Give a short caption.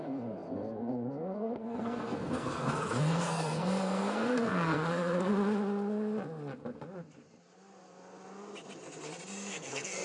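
Gravel rally cars at full stage speed, engines revving hard and dropping through quick gear changes, with gravel and dust hissing from the tyres.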